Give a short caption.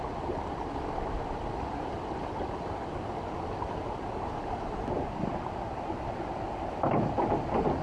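Water running and trickling through a beaver dam on a creek, a steady rushing.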